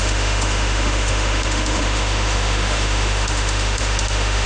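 Computer keyboard being typed on: faint, irregular key clicks over a steady low hum.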